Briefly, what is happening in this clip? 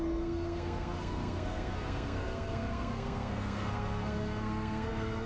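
A Jaguar XJS race car's worked V12 engine, heard from inside the cockpit while lapping hard. The revs climb in two long pulls and drop back in between as the car slows for corners.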